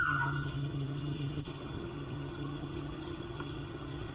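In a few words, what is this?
birds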